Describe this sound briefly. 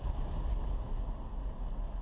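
Car driven hard on a race track, heard from inside the cabin: the engine running under load with a heavy low rumble of road and wind noise, its note rising and falling as the car accelerates and slows.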